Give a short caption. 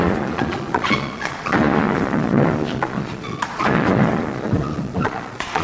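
Table tennis rally: sharp clicks of the celluloid ball off bats and table.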